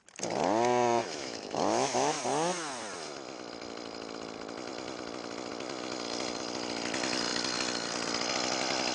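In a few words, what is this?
chainsaw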